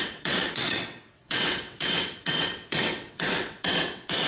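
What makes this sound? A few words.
hammer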